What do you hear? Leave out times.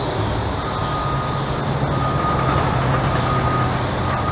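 Outdoor background noise.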